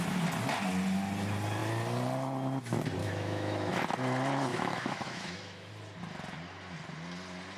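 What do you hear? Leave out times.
Rally cars driven flat out on gravel special stages, one pass after another, the first a Volvo 240. Each engine revs up and drops through gear changes, with gravel and tyre noise loud at times.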